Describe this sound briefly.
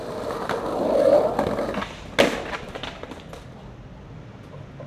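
Skateboard wheels rolling over pavement, with sharp clacks of the board popping and landing. There are two runs.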